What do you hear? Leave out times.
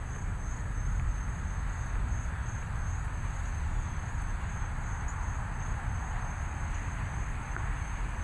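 A steady outdoor insect chorus, a high trill that pulses evenly, over a constant low rumble of background noise.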